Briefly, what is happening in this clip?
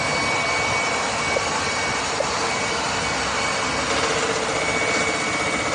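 ILIFE Shinebot W450 robot mop running.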